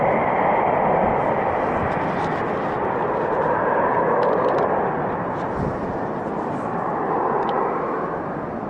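Dassault Falcon 2000 business jet's twin rear-mounted jet engines at takeoff power: a steady, broad rushing jet roar that slowly fades as the aircraft accelerates away down the runway.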